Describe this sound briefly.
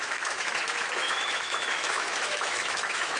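Audience applauding: many people clapping steadily throughout.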